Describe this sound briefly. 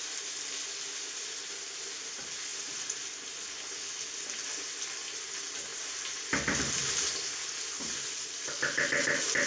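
Potatoes, vegetables and sausage sizzling steadily in a frying pan.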